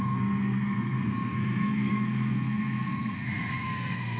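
Boeing 747's four turbofan engines at takeoff thrust: loud steady jet noise with a high whine that falls slightly in pitch near the end as the aircraft passes.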